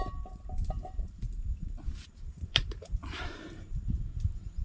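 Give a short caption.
Scattered clicks and rustles of handling and bare feet on dry leaf litter over a low rumble.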